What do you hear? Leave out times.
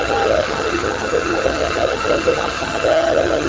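Two Trees Sapphire Plus 3D printer printing at 130 mm/s: its stepper motors whine in short pitched notes that jump from one pitch to the next with each move, over a steady whir of cooling fans.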